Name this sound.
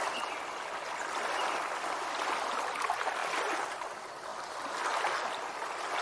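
water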